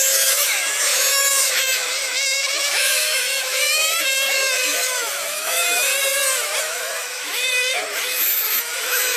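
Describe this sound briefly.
Several radio-controlled racing cars' motors whining at high pitch, overlapping, each one's pitch rising and falling over and over as the cars accelerate and brake around the track.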